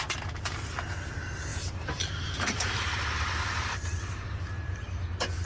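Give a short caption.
International truck's diesel engine idling with a steady low hum.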